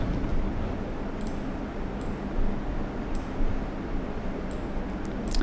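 A few faint, widely spaced computer mouse clicks over low background hiss.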